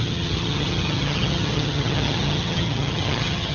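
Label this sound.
boat engine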